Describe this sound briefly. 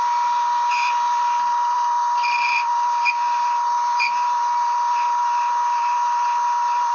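Smithy CB-1220XL combination lathe running at low speed while its cutting tool takes a pass along a metal pipe: a steady high whine.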